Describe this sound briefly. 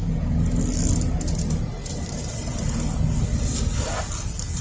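Cabin noise of a Honda N-BOX kei car driving slowly: a steady low engine and road rumble, with short bursts of high hissing coming and going.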